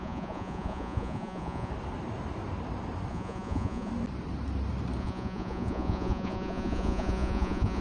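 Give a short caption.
Single-deck city buses' engines running as they pull away and pass at close range, with street traffic noise.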